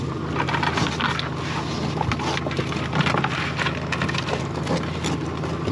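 Irregular clicking, scraping and rattling from a crab pot being handled while a mud crab is taken out of it, over the low, steady hum of an idling boat motor.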